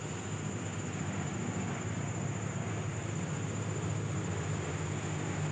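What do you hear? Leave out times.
Low, steady rumble of a distant engine, slowly growing louder, with a constant high-pitched whine above it.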